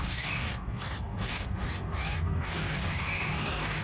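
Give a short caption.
Radio-controlled Caterpillar bulldozer's electric track motors and gearboxes whining as it pushes snow, the pitch rising and falling with the throttle.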